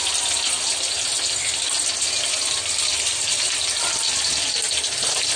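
Mustard seeds sizzling and crackling in hot oil in a steel pot, a steady hiss dotted with many small sharp pops.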